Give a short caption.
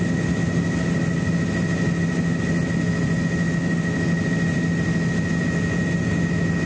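Helicopter in cruising flight heard from inside the cabin: a steady drone of engine and rotors, with a strong low hum and a thin high whine over it.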